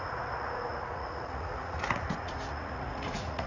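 Motor oil poured from a plastic jug through a funnel into a car engine's oil filler: faint, over a steady background hiss, with a few soft clicks a little past the middle and near the end.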